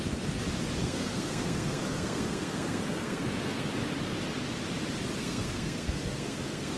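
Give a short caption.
Pacific Ocean surf breaking and washing up a sandy beach, a steady, even wash of wave noise.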